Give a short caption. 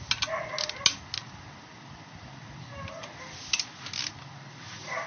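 Socket wrench and extension clicking and tapping against the oil pump bolts of a Nissan MR18 engine as they are tightened.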